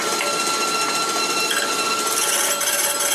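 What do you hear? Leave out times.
Turning tool cutting into a large wooden blank spinning on a lathe: a continuous harsh scraping and rapid rattling of the chisel against the wood.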